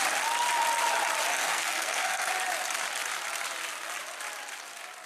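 A crowd applauding, with a few voices calling out over the clapping, fading out steadily.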